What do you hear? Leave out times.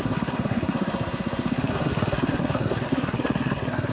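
Motorcycle engine running while riding a rough dirt track.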